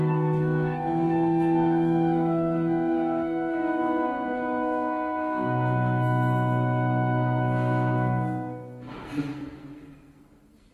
stade, st.cosmae kirche - barockorgel, september 2010 (binaural recording)